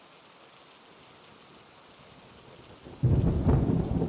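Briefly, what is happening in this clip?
Steady rain falling, with two loud rolls of thunder.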